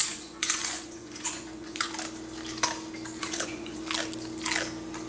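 Siberian husky chewing a treat, with many irregular crunches and mouth clicks.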